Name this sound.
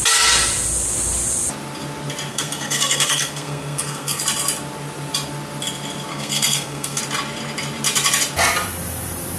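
metal stand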